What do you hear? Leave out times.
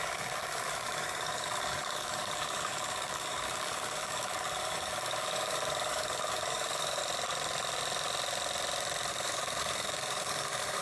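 Jensen Model 75 toy steam engine running with a fast, steady mechanical rhythm and a hiss, driving a belt-linked Lego pump jack.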